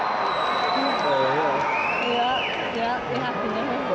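Arena crowd noise with a man's voice rising and falling over it, and high whistles: one held steady in the first second, and one that rises and falls about halfway through.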